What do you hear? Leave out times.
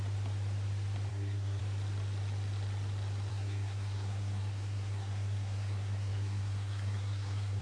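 A steady, unchanging low-pitched hum over a faint hiss.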